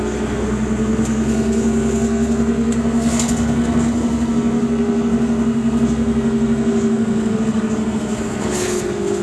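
Cabin sound of a 2001 New Flyer D40LF transit bus under way: the Cummins ISC engine and ZF Ecomat drivetrain make a steady hum with an even pulsing. A low rumble fades out about halfway, and two brief noises come about three and a half and eight and a half seconds in.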